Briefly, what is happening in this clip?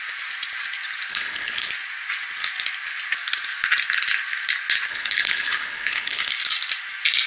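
Screwdriver turning small screws into the black plastic battery cover of a kid's electric ride-on bike, heard as faint, scattered clicks and rattles of metal on plastic.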